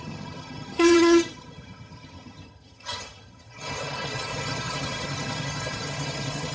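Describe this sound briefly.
Bus engine running steadily with road noise, heard from inside the cabin.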